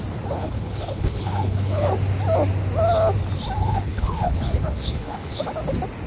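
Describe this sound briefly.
Six-week-old XL pitbull puppies whining and whimpering: short thin cries that waver up and down in pitch, over a low hum and faint repeated high chirps.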